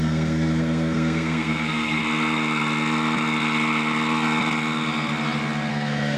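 An engine idling steadily, with an even low hum that does not rise or fall.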